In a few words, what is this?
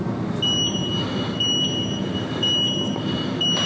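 workout timer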